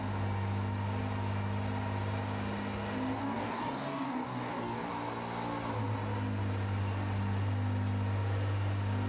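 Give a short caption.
Classic Porsche 911's air-cooled flat-six engine idling steadily.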